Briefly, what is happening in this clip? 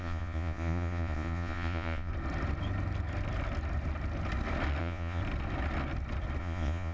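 Racing engine running steadily at speed on a dirt oval, heard through an onboard camera microphone.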